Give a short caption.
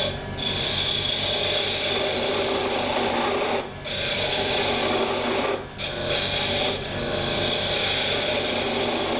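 Gouge cutting a spinning mahogany spindle on a wood lathe: a continuous scraping hiss in repeated passes, dropping away briefly about a dozen times as the tool eases off, over the lathe's steady motor hum.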